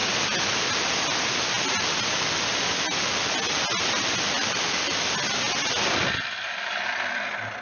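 Handheld electric circular saw running and cutting across small wooden boards, a loud steady noise; about six seconds in it stops cutting and its sound falls away.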